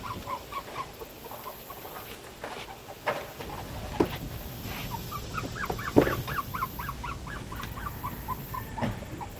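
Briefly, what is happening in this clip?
Two runs of quick, short squeaky chirps from an animal.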